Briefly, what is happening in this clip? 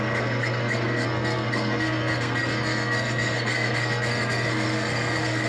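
A few short metal clanks at the lathe's tool post.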